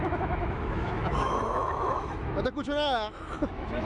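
Outdoor ambience beside a football pitch: a steady low rumble, with a voice calling out loudly about three seconds in.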